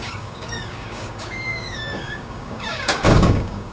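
A few short squeaks that fall in pitch, then a single loud thump a little after three seconds in.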